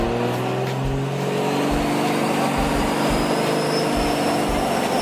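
Third-generation Cummins straight-six turbo-diesel with compound turbochargers pulling under way, heard from inside the cab. The engine note climbs a little in pitch and then holds, with a faint high turbo whistle slowly rising above it.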